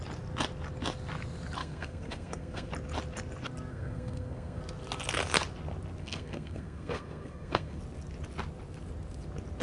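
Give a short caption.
Close-miked biting and chewing of fresh Vietnamese rice-paper spring rolls filled with lettuce, many small crisp crunches one after another.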